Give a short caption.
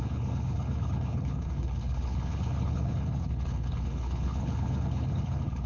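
Ram 1500's 5.7-litre Hemi V8 running at idle, heard at the exhaust from behind the truck: loud and steady, with most of its sound deep and low-pitched.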